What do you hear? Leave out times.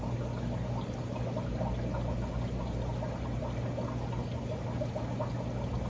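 Water from an aquarium filter pouring and trickling steadily into the tank, over a low steady hum.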